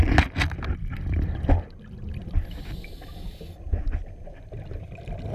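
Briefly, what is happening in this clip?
A scuba diver breathing underwater through a regulator, heard muffled.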